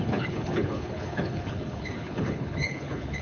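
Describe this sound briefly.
Trackless amusement train driving past on rubber tyres over concrete: a steady low rumble of its running gear, with irregular clanks and rattles from the coupled carriages.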